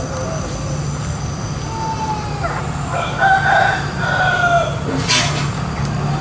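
A rooster crowing in the background: shorter calls early on, then a longer drawn-out crow about three seconds in, over a steady low hum. A brief sharp noise comes about five seconds in.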